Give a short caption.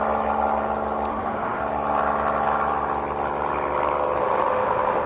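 Spray helicopter flying over, a steady engine and rotor drone with several held tones that swells and fades.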